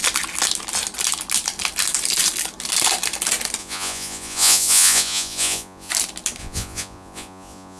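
Foil Pokémon booster pack wrapper crinkling and tearing as it is worked open by hand. The dense crackling thins out about five and a half seconds in, leaving a few faint clicks.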